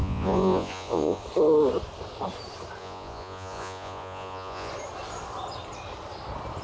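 Six-week-old Tosa Inu puppy crying out during play-wrestling: three short, wavering, high whining yelps about half a second in. A dull thump at the very start.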